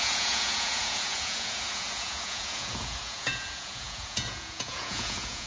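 Tamarind water poured into a hot pan of breadfruit frying in oil: a loud hiss and sizzle that slowly dies away, with a few metallic clinks of a spoon against the pan in the second half.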